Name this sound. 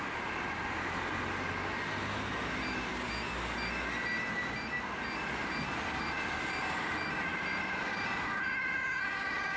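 ambulance siren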